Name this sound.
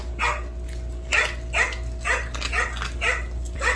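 dog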